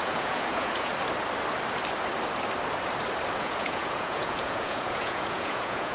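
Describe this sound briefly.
Steady, even rushing noise with a few faint scattered ticks.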